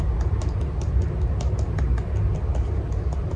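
A paintbrush dabbed and tapped against a painted board, giving light, irregular clicks several times a second over a low steady rumble.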